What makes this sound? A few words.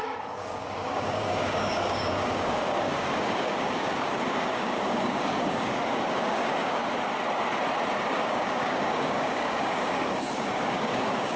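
passenger train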